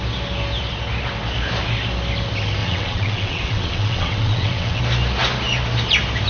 黃厝, Lieyu Township - Birds singing
Birds singing, Small village
Zoom H2n MS +XY